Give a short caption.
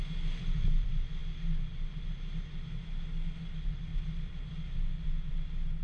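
Low, uneven rumble of wind buffeting an outside-mounted GoPro's microphone while a Dacia Sandero drives slowly through streets, with the car's engine and tyre noise underneath.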